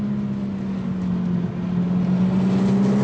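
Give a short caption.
Car engine heard from inside the cabin, driven hard: the revs climb in long pulls and drop sharply several times at shifts or lifts.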